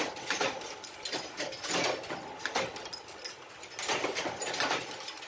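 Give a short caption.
Mechanical power press stamping flat steel blanks into small domed cups.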